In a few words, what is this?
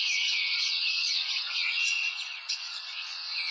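birds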